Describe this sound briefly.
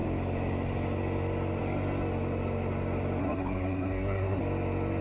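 Go-kart engine running at speed on the track, its pitch rising and falling with the throttle.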